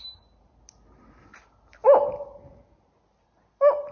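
A small dog, a long-haired dachshund, barking twice: one loud bark about two seconds in and a shorter one near the end. A faint, short high beep sounds at the very start.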